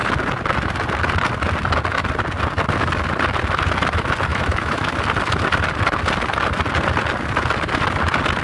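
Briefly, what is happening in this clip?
A vehicle driving steadily along a road, heard from on board: a constant rumble of engine and road noise with a rush of air, unbroken throughout.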